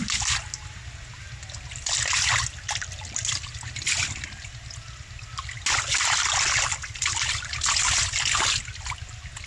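Shallow muddy water splashing and sloshing as a large catfish is gripped by hand and thrashes. The splashing comes in bursts, once at the start, once about one and a half seconds in, and a longer spell from about five and a half to eight and a half seconds in.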